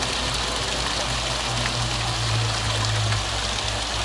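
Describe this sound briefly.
Water jets of an ornamental fountain splashing steadily into its basin.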